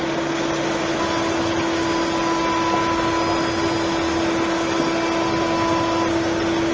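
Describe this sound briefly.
CNC spindle milling aluminium with a three-flute carbide end mill under flood coolant: a steady tone from the spindle and cut over the hiss of spraying coolant.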